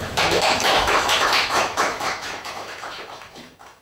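Audience applauding, a dense run of claps that starts about half a second in and fades away to nothing by the end.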